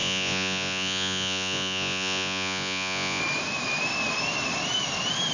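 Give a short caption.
Gas turbine engines of a multi-turbine modified pulling tractor running loud and steady, a jet-like rush of noise.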